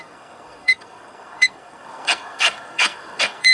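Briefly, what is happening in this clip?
Radio-control gear beeping during receiver binding.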